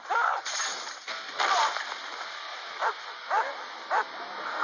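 A dog barking in an attack, about half a dozen short barks, with a man crying out in pain near the end.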